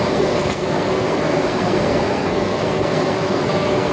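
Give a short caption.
Steady hum of running machinery.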